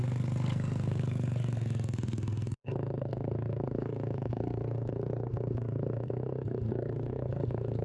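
A vehicle engine running steadily and loudly at close range, with rattling knocks over it. The sound drops out for an instant about two and a half seconds in, then the engine carries on.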